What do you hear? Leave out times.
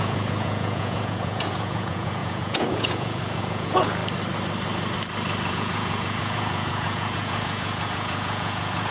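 Truck engine idling steadily: an even, low drone that holds throughout.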